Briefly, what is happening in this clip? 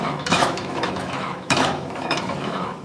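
Antique hand-operated washing machines worked by a wooden lever, their cast-iron gearing and linkages clattering with rapid, uneven clicks and knocks.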